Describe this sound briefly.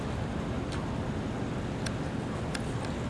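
Outdoor street noise.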